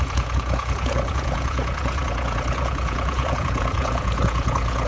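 Evinrude E-TEC 75 hp two-stroke outboard motor idling steadily just after a cold start, a low even engine note with a steady high tone over it.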